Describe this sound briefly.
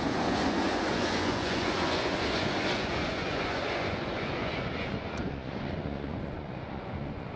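Airbus A380 on final approach with gear down: the steady jet noise of its four Rolls-Royce Trent 900 turbofans at approach power.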